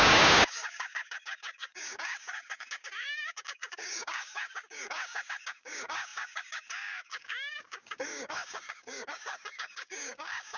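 A loud burst of static-like hiss for under a second, cutting off abruptly, then chickens clucking and calling over and over, many short rising-and-falling calls overlapping.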